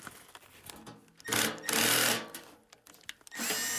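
Cordless drill/driver with a nut-driver bit running against the furnace blower housing, backing out screws to free the blower wheel. It gives one short run about one and a half seconds in, then a steady run with a high whine from about three and a half seconds in.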